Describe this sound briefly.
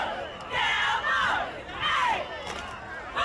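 A group of cheerleaders shouting a cheer together, many voices at once in rhythmic calls.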